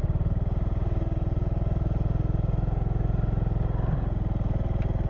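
Motor scooter engine running at low riding speed, a steady fast putter of firing pulses close to the microphone.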